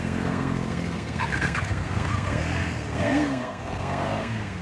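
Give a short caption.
KTM Duke motorcycle engine running under way at riding speed.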